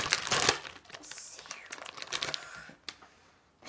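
Clear plastic packaging bag crinkling as it is cut open with scissors and pulled apart, loudest in the first second, then softer rustling that stops about three seconds in.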